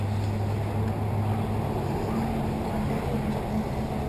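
Electric 1/8-scale RC off-road buggies racing on a dirt track, heard as a steady wash of motor and tyre noise over a constant low hum.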